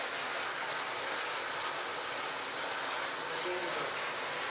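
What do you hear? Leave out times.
Steady rushing of water pouring from a solar tube well's pump discharge pipe.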